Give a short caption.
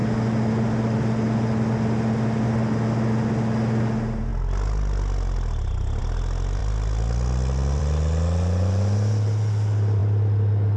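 Big Bud tractor's diesel engine running under load, heard close from the hood beside the exhaust stacks while it pulls an air seeder.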